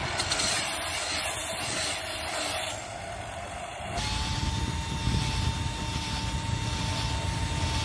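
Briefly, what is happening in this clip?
Einhell cordless drill with a sanding disc, running against the wood of a toy rifle stock. It comes in several short stretches that cut in and out.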